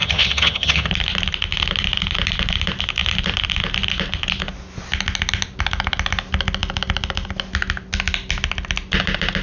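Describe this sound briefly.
Typing on a Cannon Keys Chimera65 gasket-mount 65% keyboard with lubed Marshmallow linear switches, an FR4 plate and GMK keycaps.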